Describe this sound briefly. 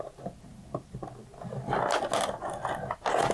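Cardboard action-figure box being handled and its flap worked open.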